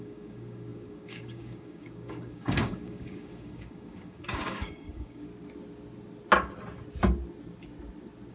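Oven door opened and metal baking pans pulled off the wire oven rack: a handful of sharp clanks and knocks of pan on rack. The two loudest come close together about three quarters of the way through.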